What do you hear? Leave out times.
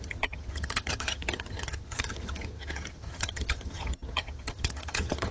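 Knife blade scraping and cutting into a ball of pressed recycled soap scraps, a dense run of short dry scrapes and crumbles as flakes break off.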